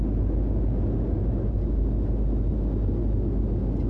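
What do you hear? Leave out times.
Steady engine drone and rumble of a military transport aircraft heard from inside its cargo hold in flight, with a constant deep hum and no change in pitch or level.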